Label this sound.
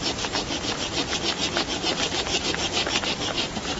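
hand saw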